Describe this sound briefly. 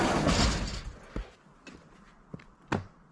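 Scattered wooden knocks, clatters and scraping.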